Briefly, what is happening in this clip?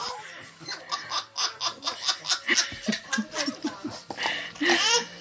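Baby laughing hard: a long run of belly laughs in quick repeated bursts.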